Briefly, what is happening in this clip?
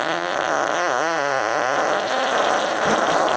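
A long, drawn-out fart.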